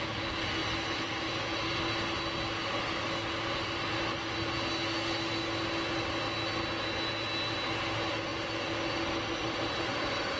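Boeing 747-400's four jet engines running at taxi power as the airliner rolls past: a steady rushing hiss with a humming tone and a high whine.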